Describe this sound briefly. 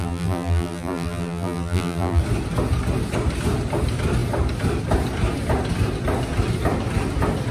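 Several vintage stationary engines running together: a jumble of irregular firing knocks over a steady low rumble.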